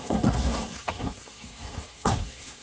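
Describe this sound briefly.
Wooden planks being shifted and knocked by hand.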